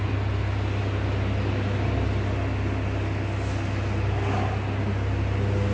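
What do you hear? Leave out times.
Steady low hum with a background hiss.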